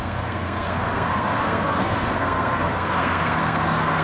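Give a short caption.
Diesel locomotive engines of a short freight train running as it passes, a steady low engine hum that swells and fades slowly.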